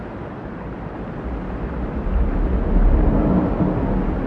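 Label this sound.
fountain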